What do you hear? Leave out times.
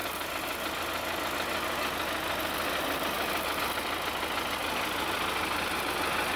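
Diesel engine of a wheeled tractor with a front loader, running steadily at idle.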